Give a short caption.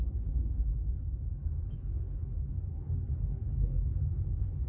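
Steady low rumble of a moving road vehicle, with faint steady tones above it and a few light clicks.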